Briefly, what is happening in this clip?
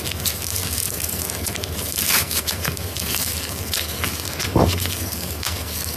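Foam-bead slime (floam) squeezed and pulled apart by hand, giving dense runs of small crackling, crunching pops as the beads rub and burst apart. The crackling comes in two spells.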